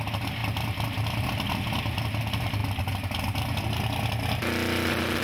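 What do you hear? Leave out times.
Twin-turbo 548 cubic-inch big-block Chevy V8 of a drag-racing Chevrolet Malibu, loud and holding a steady pitch.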